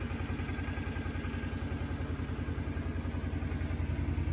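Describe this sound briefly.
Suzuki Boulevard 400's carbureted 399 cc liquid-cooled V-twin idling steadily, a low even rumble with a rapid, regular firing beat and no revs.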